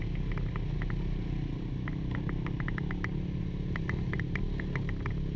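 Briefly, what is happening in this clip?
Polaris Sportsman 450 ATV's single-cylinder engine pulling under load on a rocky uphill trail, with many short rattles and clicks as the machine jolts over the rocks.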